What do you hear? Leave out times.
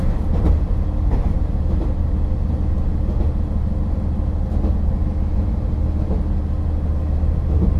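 KiHa 48 500-series diesel railcar heard from on board: a steady low drone from its diesel engine and running gear.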